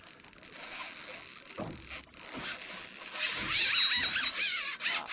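Fishing reel's drag squealing as a big, powerful fish makes a run and strips line off the spool. The whine wavers in pitch and builds through the second half.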